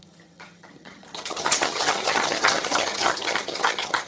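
Audience applauding: many hands clapping, starting about a second in, building, then thinning out near the end.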